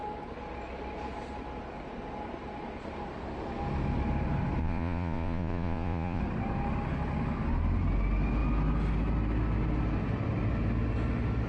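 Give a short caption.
Road traffic noise on a town street.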